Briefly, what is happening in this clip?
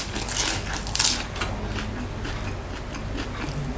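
A person biting into and chewing crispy fried lumpia shanghai (Filipino spring rolls), close to the microphone.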